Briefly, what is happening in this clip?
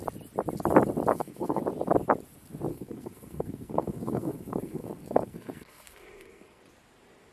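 Irregular crunching and rustling on dry ground, many short uneven knocks, over a faint steady high hiss.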